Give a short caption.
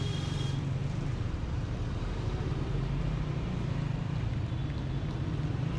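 Motorcycle engine running steadily while riding through traffic, with other vehicles' horns honking several times.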